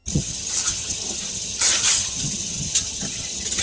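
Aluminum foil crinkling in a few short bursts as a strip is handled around a squash stem, loudest about two seconds in, over a steady high hiss.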